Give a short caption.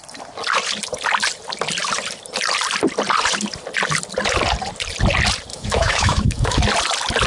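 Double-bladed kayak paddle dipping into calm river water, with drips and small splashes off the blades.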